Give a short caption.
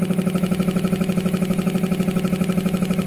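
Electric piston air compressor running steadily under load, with a fast, even pulsing beat, after its auto-cut pressure switch has restarted it. It is pumping the tank back up from about 100 psi toward the 140 psi cut-out set on the switch.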